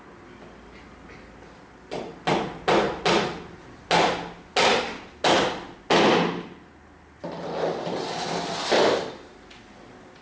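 Hammer blows, eight sharp strikes, some in quick pairs and some spaced about half a second apart, each ringing briefly: the sound of nailing in a staged crucifixion. A rougher noise follows, swelling for about two seconds and then stopping.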